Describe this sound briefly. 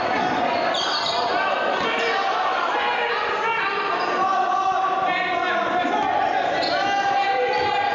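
A basketball bouncing on a hardwood gym floor during play, with many voices of players and spectators echoing in a large gym.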